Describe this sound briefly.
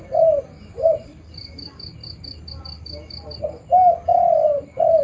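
Spotted dove (terkukur) cooing.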